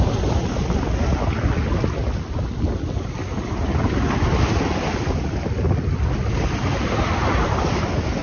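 Wind buffeting the microphone with a heavy low rumble, over sea waves washing and splashing against shoreline rocks, the wash swelling up about halfway through and again near the end.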